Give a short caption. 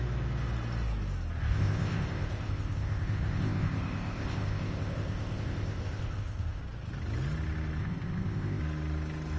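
Allis-Chalmers 5015 compact tractor's diesel engine revving up and settling back again, over and over, as it pulls under load on a chain to drag a stuck garden tractor out of mud.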